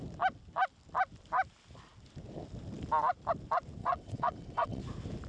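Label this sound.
goose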